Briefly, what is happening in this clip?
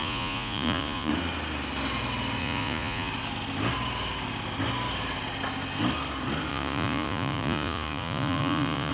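Triumph Trident T150V's air-cooled three-cylinder engine running as the bike is ridden, its revs rising and falling several times as it pulls away and accelerates.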